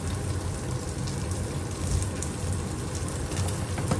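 Pan-frying sizzle from sea bass fillets in oil and spinach wilting in a second pan: a steady crackle with scattered small pops.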